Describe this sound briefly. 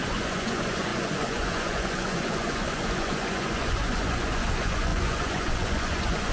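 Steady rush of running water from a mountain stream, a continuous noisy wash that does not change its character.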